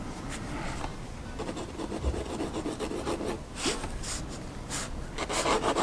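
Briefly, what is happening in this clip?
Graphite pencil shading on sketchbook paper: faint scratching, with a few separate strokes.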